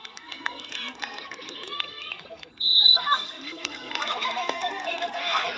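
A crowd of girls shouting and cheering across the court, with one short, loud whistle blast about two and a half seconds in.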